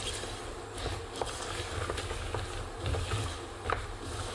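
Wooden spoon stirring whole hazelnuts and almonds in a stainless steel saucepan: scraping with scattered clicks of nuts against the metal over a steady low hum. The sugar syrup is crystallising into a sandy coating on the nuts, the normal 'massing' stage of homemade praline.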